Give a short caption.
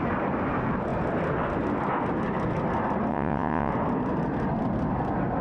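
Viva Aerobus Airbus A321's jet engines at takeoff thrust, a loud, steady roar as the airliner lifts off and climbs away.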